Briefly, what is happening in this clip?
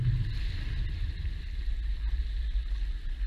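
Shallow lagoon water lapping and washing over sand at the water's edge, with a constant low rumble and a steady hiss.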